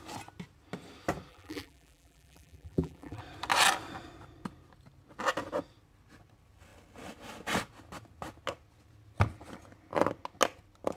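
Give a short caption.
Scattered clicks, knocks and scrapes of a knife and a hard plastic clamshell blister pack being handled.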